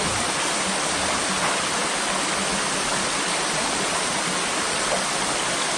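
Shallow, rocky stream running steadily: a continuous, even rush of water.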